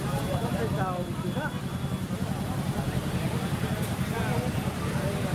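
A fire truck's engine running steadily with a low rumble, under the overlapping chatter of a crowd.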